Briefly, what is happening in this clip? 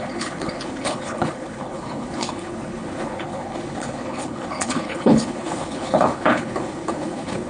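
Forks clinking and scraping on a metal baking tray while food is picked off it.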